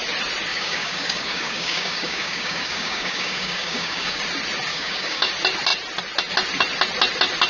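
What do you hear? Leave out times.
Chopsticks or tongs clicking against a small metal frying pan in quick clusters while frying food is stirred and lifted out, over a steady hiss.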